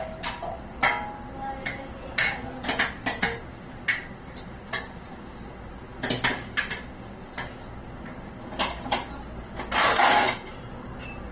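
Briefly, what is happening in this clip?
Dishes and utensils clattering and clinking as they are washed and handled at a kitchen sink: irregular clanks, a few ringing briefly.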